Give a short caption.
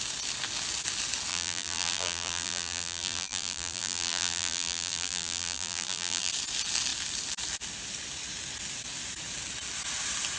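Steaks searing in a cast iron skillet, a steady high sizzle.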